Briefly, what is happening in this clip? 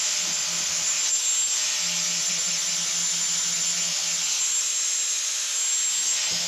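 Angle grinder's abrasive disc grinding a steel saw blade.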